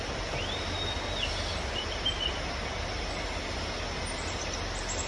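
Steady outdoor background noise with a low rumble, and a faint bird call: a thin whistle about half a second in, then a short chirp.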